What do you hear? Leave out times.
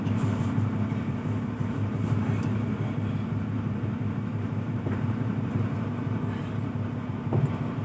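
Boat engine running steadily with a low, even drone.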